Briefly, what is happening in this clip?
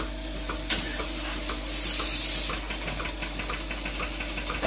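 Automatic milking robot working under a cow, its arm hissing in a short burst.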